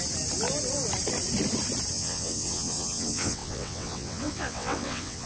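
Steady, high-pitched insect drone with faint voices in the background; the drone cuts off abruptly a little over halfway through.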